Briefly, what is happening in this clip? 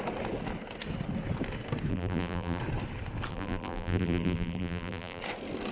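Mountain bike ridden over a wooden slatted boardwalk, with wind buffeting the microphone.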